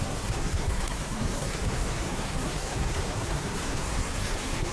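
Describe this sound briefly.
Subliminal audio mix: a steady, rain-like hiss with low steady hum tones beneath it from the alpha-wave layer, and a faint steady 396 Hz pure tone.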